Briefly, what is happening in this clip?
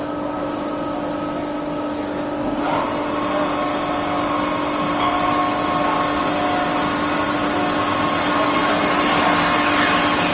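Evashred EV110E Panther industrial shredder running steadily as it shreds foam rubber into strips, a steady machine whine over a coarse tearing noise.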